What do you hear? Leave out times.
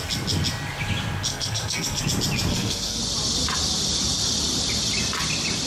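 Outdoor background of calling insects with a few birds.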